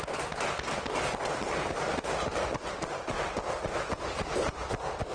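Cupped hands slapping the body in a cupping qigong self-massage, firm, short slaps worked up the arm. They form a rapid, irregular patter, several slaps a second.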